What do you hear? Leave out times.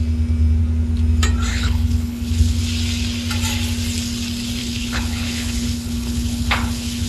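Shredded hash browns sizzling in butter on a Blackstone steel griddle, with a metal spatula scraping and tapping on the flat-top as they are pushed into a pile.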